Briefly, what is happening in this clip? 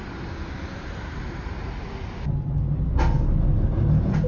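Steady rumble and hiss of a vehicle in motion.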